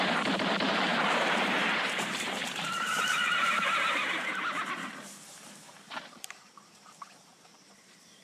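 Western film soundtrack: a sudden loud burst of noise, with a horse whinnying about three seconds in. It dies away after about five seconds into faint scattered clicks.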